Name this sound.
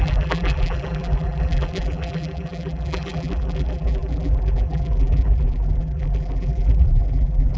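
steam train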